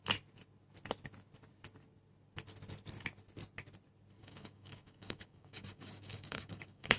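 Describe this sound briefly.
Kitten crunching dry kibble.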